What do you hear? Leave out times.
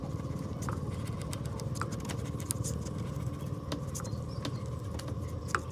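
Hand chisel paring a curved cut in hardwood: wood fibres crackle and snap in small, irregular ticks as the blade shaves off thin curls.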